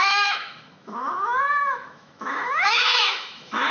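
Domestic cat held down for an injection, yowling in distress: four long yowls that rise and fall in pitch, the loudest about three seconds in.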